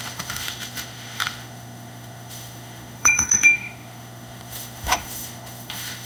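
Foil-wrapped chocolate balls dropped into a small glass bowl: a quick cluster of clinks with a brief glassy ring, about three seconds in. A single duller knock follows a second and a half later.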